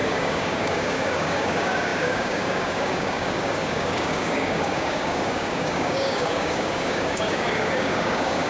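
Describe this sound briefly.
Crowd hubbub in a large indoor hall: many voices talking over one another without clear words, with a few faint clicks.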